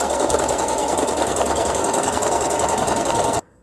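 Singer electric sewing machine running a straight stitch through linen at a steady speed: a steady motor whine under a fast, even needle patter, which cuts off suddenly near the end.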